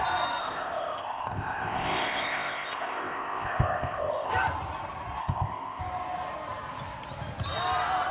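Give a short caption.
Indoor volleyball rally in a large, echoing gym: players' and spectators' shouts and calls, with several sharp smacks of the ball being hit.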